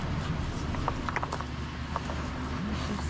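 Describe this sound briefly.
Excavator's diesel engine running steadily, with scattered sharp knocks and clinks from the work.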